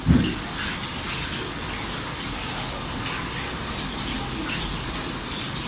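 Steady rushing, hiss-like noise, with a single low thump about a third of a second in.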